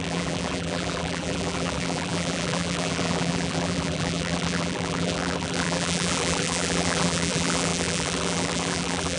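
Ocean waves washing in over black lava rocks at the shoreline: a steady rushing wash that swells with a larger surge about six seconds in.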